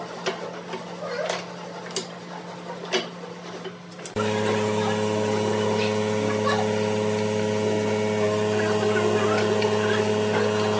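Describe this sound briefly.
Small pine spacer blocks and slats clicking and knocking on a wooden workbench as they are set in place.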